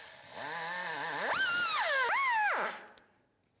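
Power drill spinning a small abrasive sanding disc against a starter cable's metal terminal tab to clean it. The motor whine rises and falls in pitch twice as the trigger is worked, then winds down about three seconds in.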